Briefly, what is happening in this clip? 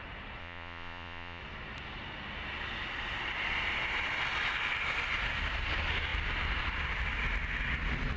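Boeing 737 turbofan engines running as the airliner lines up on the runway.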